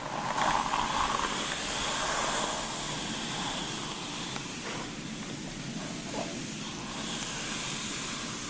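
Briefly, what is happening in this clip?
Brush bristles and fingers drawn through long, dry hair: a soft rustling hiss that swells with each slow stroke.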